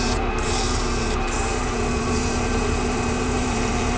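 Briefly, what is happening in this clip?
Sandpaper held against a cast acrylic duck call blank spinning on a small benchtop lathe: a steady hissing rub over the hum of the lathe's motor. The paper lifts off briefly several times.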